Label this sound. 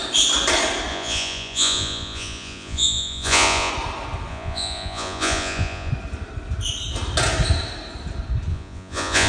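squash ball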